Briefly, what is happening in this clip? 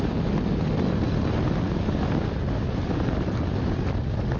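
Wind rushing steadily over an action camera's microphone on a hang glider in flight, a dense low buffeting noise.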